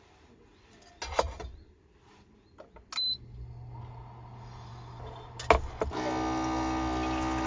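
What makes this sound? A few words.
electric appliance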